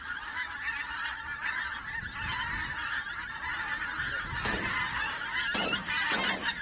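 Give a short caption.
A large flock of wild geese honking continuously as it flies overhead, many overlapping calls at once.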